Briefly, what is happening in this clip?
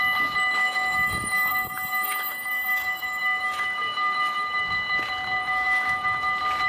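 Vintage 1500 V DC electric train running on the rails, a rumbling ride that grows louder.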